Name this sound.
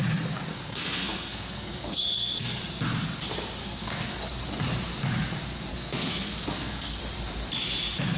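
volleyball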